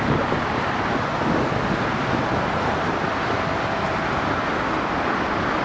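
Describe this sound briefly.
Four-engined Airbus A380 jet noise on approach and landing.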